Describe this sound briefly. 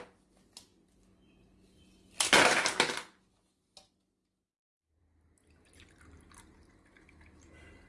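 Plastic ice cube tray being twisted.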